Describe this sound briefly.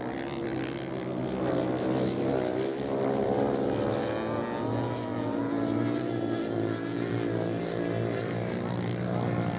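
A pack of racing motorcycles with their engines running hard together, the pitch rising and falling as the riders work the throttle through the bends.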